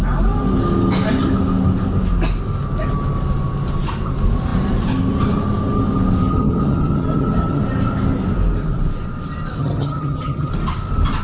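MAN Lion's City Hybrid city bus running, with a steady low rumble, an engine drone that comes and goes, and a thin whine that dips slightly in pitch and rises again near the end.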